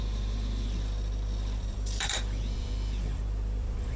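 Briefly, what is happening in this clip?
Small geared stepper motors of a robot arm whining faintly, the pitch rising and falling with each move, over a steady low hum. Two short sharp clicks.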